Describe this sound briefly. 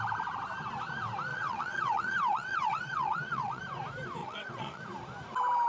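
Police vehicle sirens from a motorcade: first a high, rapidly warbling tone.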